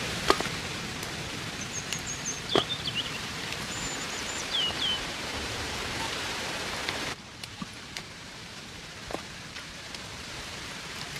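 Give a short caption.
Fresh cluster beans being snapped into pieces by hand, with occasional sharp snapping clicks, over a steady outdoor hiss. Small birds chirp briefly now and then.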